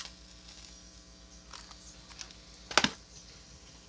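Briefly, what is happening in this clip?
A wooden kitchen match struck on the side of its box.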